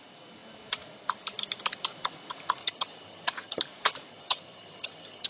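Computer keyboard typing: irregular single keystrokes in quick runs, with a pause of under a second near the start.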